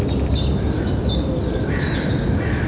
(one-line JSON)
{"title": "Rue de lAntilipe, Uccle, Belgique - finally peace 8", "date": "2020-03-23 07:58:00", "latitude": "50.79", "longitude": "4.33", "altitude": "38", "timezone": "Europe/Brussels"}